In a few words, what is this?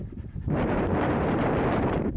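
dog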